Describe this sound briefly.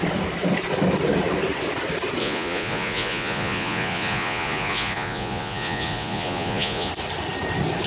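Heavy rain falling steadily, with scattered sharp taps of drops striking close by.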